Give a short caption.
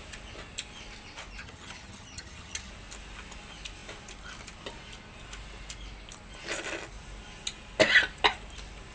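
A person eating rice by hand from a steel bowl.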